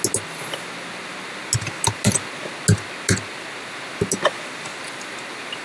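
Computer keyboard keys pressed one at a time, with about a dozen separate clicks coming in small clusters and pauses between them.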